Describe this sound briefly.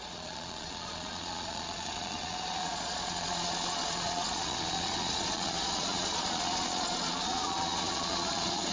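Massey Ferguson 385 tractor's four-cylinder diesel engine working hard under load as its front blade pushes sand, the engine note wavering up and down with the load.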